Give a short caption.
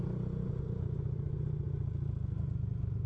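Yamaha Lagenda 110ZR moped engine, built to a 63 mm tuning spec, running steadily while riding, heard from on the bike over wind noise.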